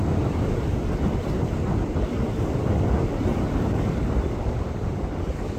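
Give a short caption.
Wind buffeting the microphone.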